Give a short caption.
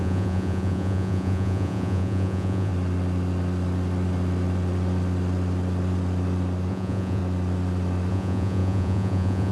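Light aircraft's piston engine and propeller droning steadily in cruise, heard from inside the cockpit.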